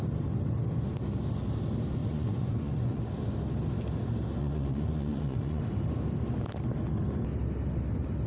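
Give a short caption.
Steady road noise inside a vehicle moving at highway speed: tyres on asphalt and engine drone, with a few faint clicks.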